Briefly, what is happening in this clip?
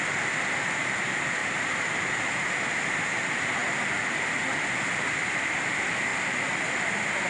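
Steady rush of a swollen river pouring over a spillway and churning in the pool below.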